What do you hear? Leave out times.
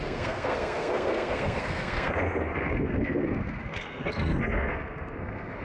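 Seawater rushing and splashing against a surfboard, heard from a microphone on the board, with wind buffeting the microphone.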